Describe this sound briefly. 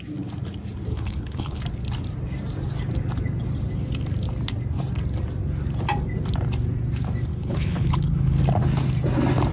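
A hand squishing and kneading shredded banana flower into a wet batter of gram flour and ground rice in an aluminium bowl: soft, continuous squelching with scattered sharp little clicks.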